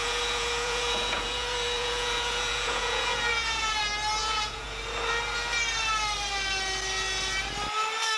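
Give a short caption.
Handheld trim router running as it cuts a 45-degree chamfer along the edge of a wooden strip. It gives a steady high motor whine whose pitch dips briefly a couple of times.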